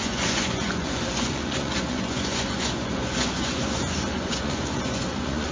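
A paper towel being handled and crumpled, giving soft, irregular rustling, over a faint steady hum.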